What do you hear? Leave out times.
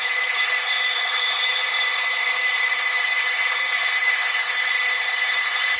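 Homemade CNC router surface-milling (flattening) its wooden spoilboard, the router spindle cutting steadily with a vacuum cleaner sucking up the chips at the cutter: an even whine over a constant hiss.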